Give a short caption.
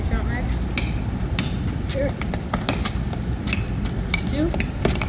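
A ball bouncing and being dribbled on a concrete driveway: irregular sharp knocks, some close together, spread through the whole stretch.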